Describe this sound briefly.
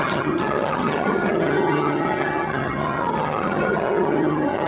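A heavy ring of ten church bells ringing rounds, heard from the ringing chamber. The bells were cast by Thomas Janaway (1772) and John Warner & Sons (1879).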